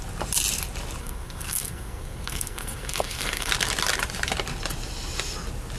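Plastic storage bag holding a large marshmallow popcorn ball crinkling faintly in short bursts as it is handled, along with chewing of the sticky popcorn.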